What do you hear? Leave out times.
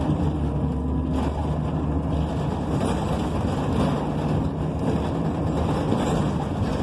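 Interior sound of a 2008 NABI 45C transit bus's Cummins Westport ISL G natural-gas inline-six and Allison automatic transmission pulling away.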